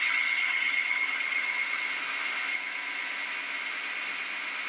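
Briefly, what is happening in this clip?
Food processor motor running steadily with a whine while its blade purees salmon, egg whites and cream into a mousse.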